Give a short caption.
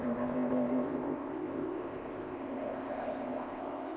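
IndyCar race cars' twin-turbocharged V6 engines running flat out as the field laps the oval.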